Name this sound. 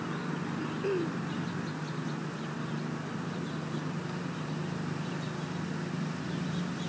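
engine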